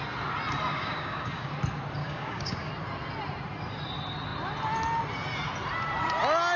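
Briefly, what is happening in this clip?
A volleyball rally in a large hall: sharp hits of the ball and short squeaks of court shoes over a steady din of voices from spectators and neighbouring courts.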